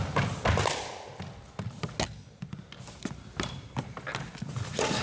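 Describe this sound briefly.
Squash rally: sharp, irregularly spaced cracks of racket strikes and the ball hitting the front wall and floor, with short high squeaks of shoes on the court floor.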